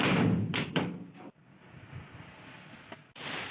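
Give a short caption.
Light, regular footsteps.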